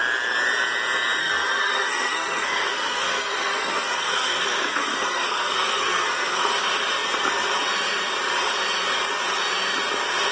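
Hamilton Beach electric hand mixer switched on, its motor whining up to speed within about a second, then running steadily as the beaters churn cake batter in a steel pot.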